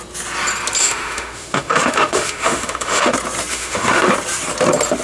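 Handling noise: a soft rustle, then from about two seconds in an irregular run of light clatters and clinks of small hard objects being moved about, as one hanging ornament is put down and the next picked up.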